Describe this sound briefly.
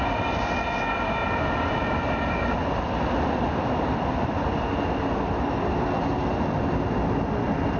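Union Pacific train approaching from a distance: a steady rumble.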